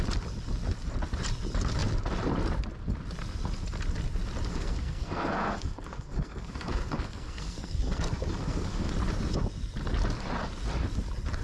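Mountain bike riding down a dirt forest trail: tyres rumbling over the ground, with frequent knocks and rattles from the bike as it runs over bumps and roots.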